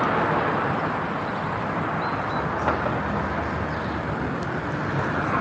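A steady low rumble of heavy vehicle engines running, with a faint click about two and a half seconds in.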